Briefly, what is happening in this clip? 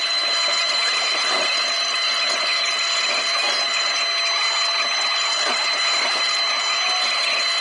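Takeuchi TB290 compact excavator working, heard from the cab: the engine and hydraulics run with a steady high whine, and scattered knocks and clunks come as the bucket scrapes up and lifts sod.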